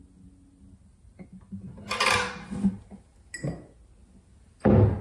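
The last chord of an acoustic guitar rings out and fades in the first second. It is followed by rustling handling noises and, near the end, one sharp knock.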